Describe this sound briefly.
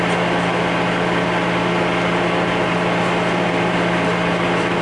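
Steady mechanical hum at an even level, with a low droning tone and a noisy haze above it, like a running fan or motor. A few faint light clicks, as of a small metal tool picking at a carburetor body, come through it.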